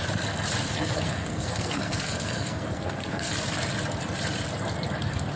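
Sailing yacht's inboard diesel engine ticking over in slow ahead, a steady low running sound, as the boat pushes against a forward spring line to swing its stern off the pontoon.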